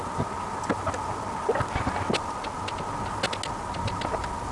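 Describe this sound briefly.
Small sharp clicks and taps of nickel strips and cells being handled on a lithium-ion battery pack in plastic cell holders.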